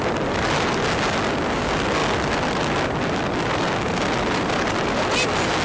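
Strong wind buffeting the microphone in a steady loud rush.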